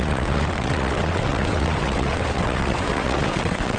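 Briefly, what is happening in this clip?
Small electric multirotor drone in flight, heard from its own onboard camera: steady whir of the motors and propellers with a low hum, and wind rushing over the microphone.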